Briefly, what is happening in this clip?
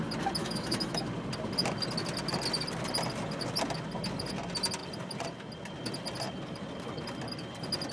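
Old four-wheel-drive vehicle running over a rough dirt road, heard from inside the cabin: a steady engine-and-road drone.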